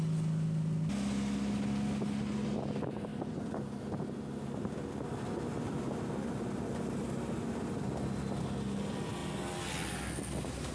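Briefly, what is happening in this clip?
Engine and road noise heard from inside a moving car: a steady engine hum whose pitch shifts a few times, over continuous tyre and wind noise.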